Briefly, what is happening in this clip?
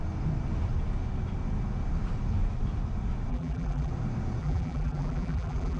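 Scania L94UB bus's rear-mounted nine-litre five-cylinder diesel, heard from inside the saloon while driving.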